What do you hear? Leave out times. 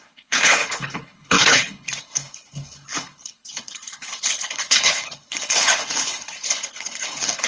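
Trading-card pack wrappers crinkling and tearing as packs are ripped open and cards handled, in irregular rustling bursts.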